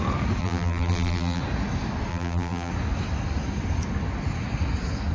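Helicopter running at a heliport: a steady low engine and rotor rumble.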